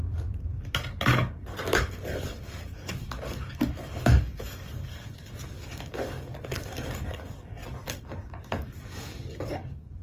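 Cardboard shipping box being opened by hand: flaps pulled back and a boxed product drawn out, with rustling and crinkling cardboard and a few sharp knocks, the loudest about four and a half seconds in. The handling stops shortly before the end.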